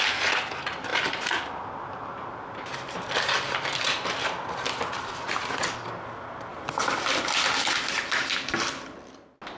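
Sheets of paper being crumpled by hand, crackling in three bouts with short pauses between.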